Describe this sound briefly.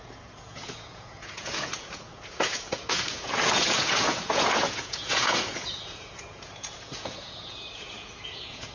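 Dry branches being pulled out of a brush pile.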